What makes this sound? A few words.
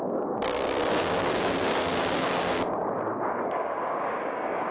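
aircraft cannon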